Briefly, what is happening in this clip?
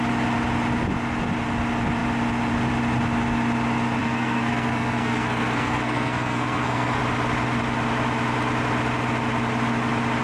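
Caterpillar C12 diesel engine of a Kenworth T800B dump truck idling steadily.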